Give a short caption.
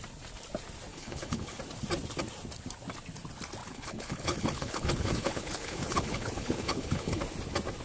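Hooves of a cart-pulling equine clip-clopping as it walks along a dirt track, with many small knocks and clicks from the moving cart and harness.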